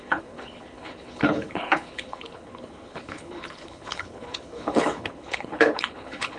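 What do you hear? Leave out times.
Close-up eating sounds: scattered crisp bites and chewing, with raw cucumber slices being bitten and rice eaten by hand.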